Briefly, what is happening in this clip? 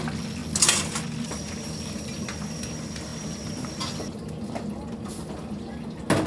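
Commercial kitchen sounds: chopsticks and utensils clinking against a metal pot as fried chicken is dipped in sauce.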